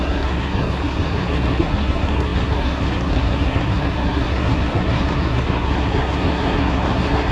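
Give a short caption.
Steady roadside traffic rumble, with three sharp pops and two short high-pitched beeps.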